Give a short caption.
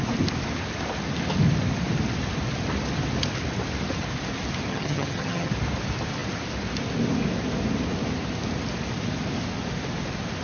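Heavy rain falling steadily.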